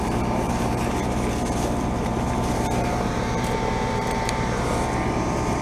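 Carrier Comfort heat pump outdoor unit running steadily in its defrost cycle: a constant machine hum with a few steady tones.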